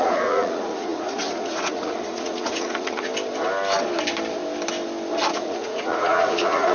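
A long, low pitched sound that keeps going and wavers up and down in pitch, rising and falling more strongly near the end, with a few faint ticks.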